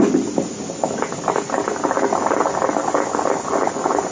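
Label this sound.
applause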